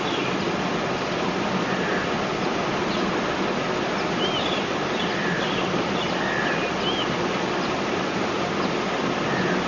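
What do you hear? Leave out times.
Steady, even outdoor hiss with a dozen or so faint, short bird chirps and whistles scattered through it.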